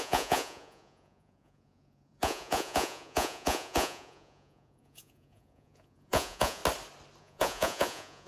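Canik Rival 9mm pistol fired in fast strings, shots a quarter-second or so apart. There are four strings in all, with pauses of a second or two between them. The first string ends about half a second in, the next two bring about six shots and then four, and the last and longest, about ten shots, ends just before the close.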